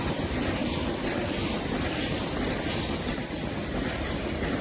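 KTX high-speed train passing close by: a steady noise of its wheels running on the rails as the cars go past.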